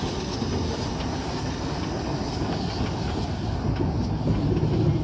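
Small narrow-gauge steam locomotive pulling a short goods train slowly away: a steady low rumble of wheels and motion that grows a little louder, with a few light clicks in the second half.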